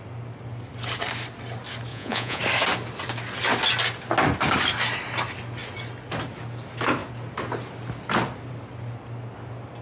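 A string of irregular knocks and clatters, about a dozen, close together in the first half and sparser later, over a faint steady low hum.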